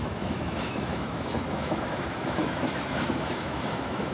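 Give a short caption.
Freight train of railway tank cars rolling past: a steady rumble of steel wheels on rail, with repeated clicks as the wheelsets cross rail joints.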